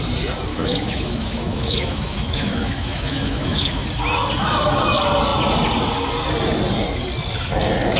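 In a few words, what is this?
dog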